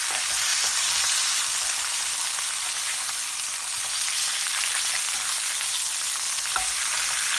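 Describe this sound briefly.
Pork chops sizzling steadily in a ridged grill pan, with a few sharp clicks along the way.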